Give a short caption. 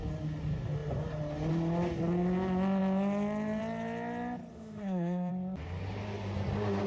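Rally car engines, a BMW E30 among them, revving hard through corners. The revs climb and drop again and again with gear changes and lifts off the throttle, in a run of short clips that cut abruptly from one car to the next.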